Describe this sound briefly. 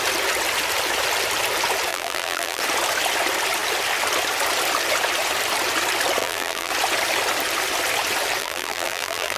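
Shallow brook tumbling over rocks in small cascades: a steady, even rush of water with a bright splashing hiss and little low rumble.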